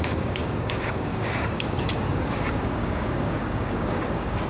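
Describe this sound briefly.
Pileated woodpeckers pecking at ash tree bark.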